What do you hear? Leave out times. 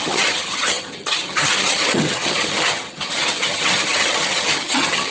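Clear plastic wrapping crinkling and crackling as it is handled and pulled off a carrom board, with a few louder sharp crackles among the steady rustle.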